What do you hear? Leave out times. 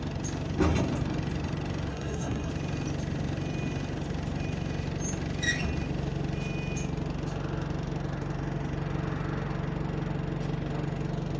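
City bus's diesel engine running steadily, heard from inside the passenger cabin.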